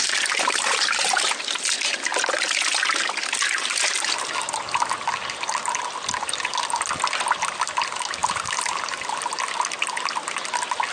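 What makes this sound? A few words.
water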